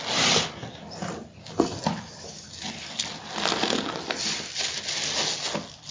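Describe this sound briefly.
A soap-soaked sponge squeezed and rubbed by hand in a sink of sudsy water: irregular wet squelches, sloshes and drips, starting after a brief quiet moment.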